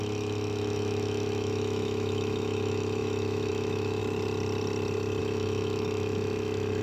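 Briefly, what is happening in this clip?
A 1926 Johnson A-25 2.5-horsepower opposed-twin outboard motor running steadily under way, with water churning in its wake.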